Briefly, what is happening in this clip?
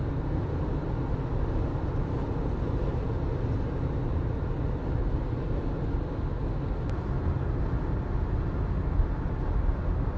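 A car driving at a steady pace: a constant low rumble of engine and road noise with no change in speed.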